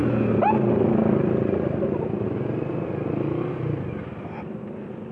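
A vehicle engine running with a low hum that steadily fades away, with one short high chirp about half a second in.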